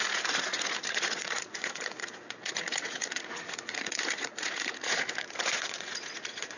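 A clear plastic LEGO parts bag crinkling as hands handle it and pull it open, with many sharp crackles. It starts just after the beginning and carries on, unevenly, until near the end.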